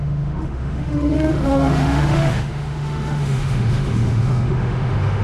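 Motors and propellers of a Helion 10 ten-inch FPV quadcopter whirring in flight, a steady hum whose pitch shifts with the throttle. It grows louder, with the pitch rising and falling, about one to two and a half seconds in.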